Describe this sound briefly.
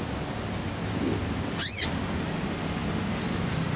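Caged male sunbird (sogon) calling: sharp, high chirps at irregular intervals, some in quick clusters, with a few short buzzy trills in between.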